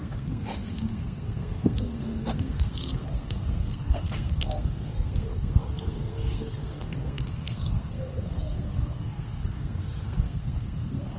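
Black-shouldered kite tearing at a mouse carcass with its beak: scattered wet clicks and ticks over a low rumble. Short high chirps repeat every second or two behind it.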